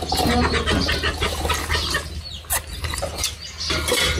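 Chickens clucking, mixed with the wet crunching and slurping of watermelon being bitten and chewed close to the microphone.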